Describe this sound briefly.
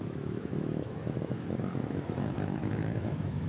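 City road traffic.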